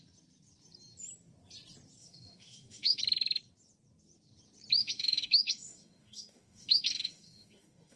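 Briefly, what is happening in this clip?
A female tailorbird calling.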